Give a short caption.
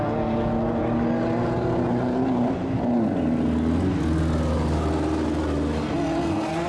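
Engines of several off-road racing buggies running hard round a dirt track. Their pitch climbs and drops again and again as they rev, overlapping as the cars come and go.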